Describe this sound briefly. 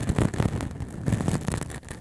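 Short, rough beard stubble scratched directly against a Tascam handheld recorder's microphone. It is a dense, crackly scratching with heavy low rubbing thumps from the mic being pressed into the skin.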